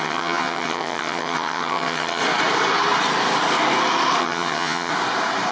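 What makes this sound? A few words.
ambient noise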